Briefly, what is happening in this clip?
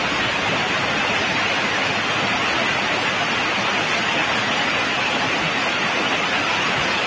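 Steady, even hiss of background noise with no speech.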